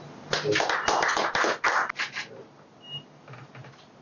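A small group of people clapping, a quick run of sharp hand claps lasting about two seconds that dies away.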